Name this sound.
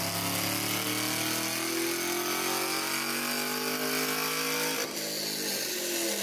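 car engine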